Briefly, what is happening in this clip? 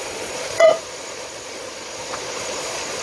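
Cookware clinking.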